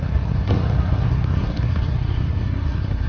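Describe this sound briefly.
Minneapolis Moline Jet Star 3 Super tractor engine idling steadily, with a few sharp metallic clanks as the sickle bar mower is levered up into its upright transport position.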